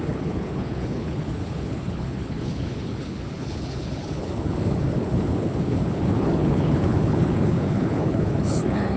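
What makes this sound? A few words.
ocean waves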